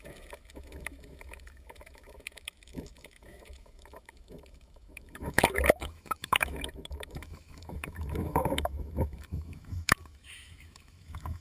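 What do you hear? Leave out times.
Water splashing and sloshing around a GoPro in its waterproof housing as a swimmer breaks the surface and moves in at the rocky shore, heard muffled through the housing.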